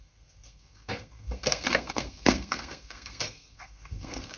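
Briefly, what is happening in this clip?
Cracked, brittle paint coating being scraped and picked off the canvas-covered body of an old straw rocking horse with a small hand tool and the fingers.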